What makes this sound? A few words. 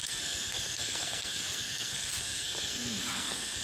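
insects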